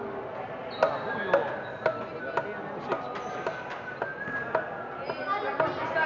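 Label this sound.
basketball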